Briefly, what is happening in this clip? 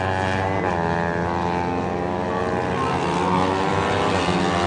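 Several J-GP3 racing motorcycles at full race pace, their engines overlapping at different pitches and rising and falling in pitch as the riders rev and shift. The sound grows steadily louder as the pack approaches.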